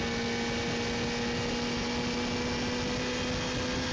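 Car engine drone and road noise heard inside the moving car's cabin, holding a steady pitch as it cruises.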